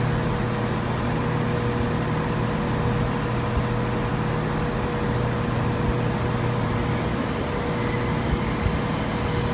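Steady low drone of a diesel multiple unit's underfloor engines, with a constant hum tone over it, as a CrossCountry Class 170 Turbostar approaches slowly.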